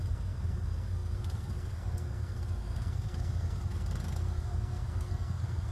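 Several ATV engines running steadily at low revs as the quads work through deep mud, making a dense, even low rumble.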